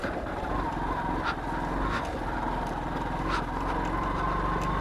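Motorcycle engine running steadily while riding over a rough, muddy track, with a faint steady whine over it and a few light clicks.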